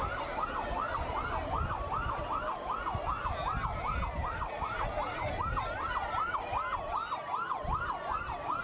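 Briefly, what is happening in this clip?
Ambulance sirens.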